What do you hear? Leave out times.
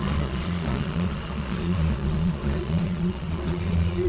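Airport subway train running between stations, heard from inside the car: a steady low rumble with a humming tone that pulses slightly.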